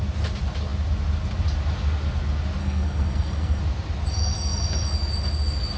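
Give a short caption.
PEX tubing being pushed into a SharkBite push-fit connector.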